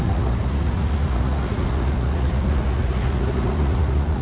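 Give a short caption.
Steady outdoor city noise of traffic, with a heavy low rumble.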